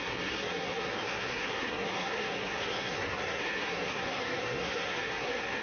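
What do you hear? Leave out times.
Boeing 777-300ER's GE90 turbofan engines whining steadily at low taxi thrust.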